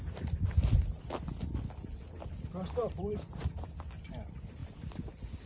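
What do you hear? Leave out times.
Steady high-pitched insect chorus, typical of field crickets, with faint rustling and soft thuds of the hunters handling the birds and a few faint voices.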